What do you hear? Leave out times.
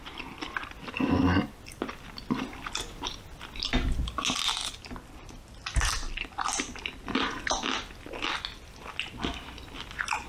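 A person biting, tearing and chewing meat from a roasted lamb head, with irregular sharp crackles throughout.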